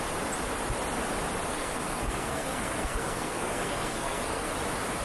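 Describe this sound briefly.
Snowmelt stream rushing and splashing over boulders as a steady hiss, with a few soft low bumps.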